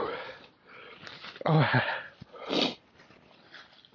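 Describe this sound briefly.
A man's heavy, wheezy breaths and sniffs through a chili-burned mouth and nose.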